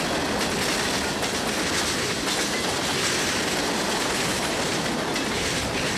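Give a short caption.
Cars of a mixed manifest freight train (tank cars, covered hoppers, boxcars, autoracks) rolling past close by: a loud, steady rumble of steel wheels on rail with clickety-clack over the rail joints.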